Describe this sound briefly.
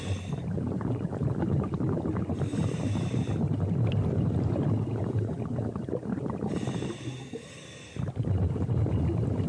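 A scuba diver breathing through a regulator underwater. Long, low bubbling exhales alternate with about five short, hissing inhales through the demand valve.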